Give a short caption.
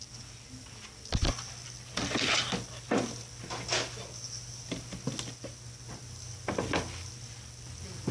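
Books being taken from and knocked against a wooden display shelf: scattered sharp knocks and short rustles.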